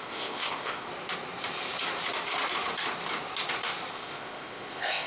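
A folded paper sheet rustling and crinkling as it is unfolded, a run of short, irregular crackles with a brief longer rustle near the end.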